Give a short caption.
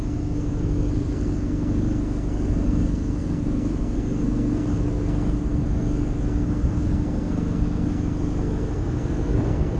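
Motorbike engine running steadily as it is ridden.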